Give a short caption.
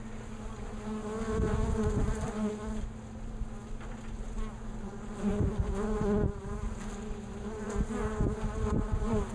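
Honey bees buzzing at the hive entrance: a steady hum of many wings, with frequent louder swells as single bees fly close by.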